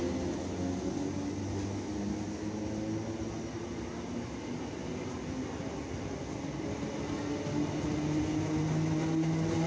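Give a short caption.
Greater Anglia Class 317 electric multiple unit moving through the station, with a steady rumble and a motor whine.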